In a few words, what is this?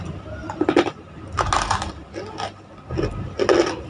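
edible clay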